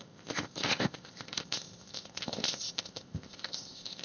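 Photocards being slid out of and pushed into the clear plastic pockets of a binder page: an irregular run of soft crinkles, rustles and light clicks.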